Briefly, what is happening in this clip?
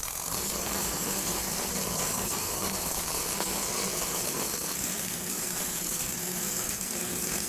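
MIG wire-feed welder arc laying a bead on a steel axle truss.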